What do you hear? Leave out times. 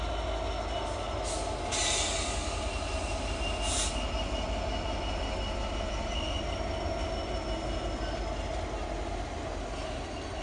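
Class 66 diesel locomotive, its two-stroke V12 engine running, hauling a freight train slowly past with a steady low rumble, while the wheels squeal in thin high steady tones.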